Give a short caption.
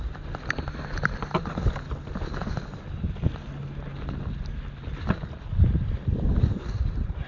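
Mountain bike rolling down a rocky singletrack: tyre rumble and wind on the microphone, with a steady clatter of knocks and rattles as the bike goes over the stones.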